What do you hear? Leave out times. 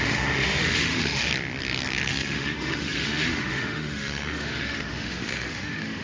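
Motocross dirt bike engines revving hard on a dirt race track, the engine notes climbing and dropping in pitch as the bikes accelerate, shift and pass. The sound breaks off abruptly several times where the footage is cut together.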